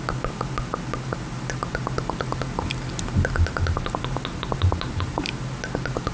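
ASMR mouth sounds: short tongue-and-lip clicks made right against a clip-on microphone, about four a second, coming quicker in the middle.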